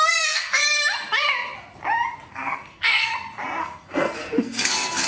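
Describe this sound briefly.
French bulldog puppy whining and yipping, a string of short high-pitched cries, some wavering, coming one after another.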